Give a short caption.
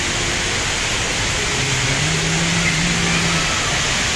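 Steady, even rush of the Rain Vortex, the tall indoor waterfall at Jewel Changi Airport, pouring from the roof into its pool.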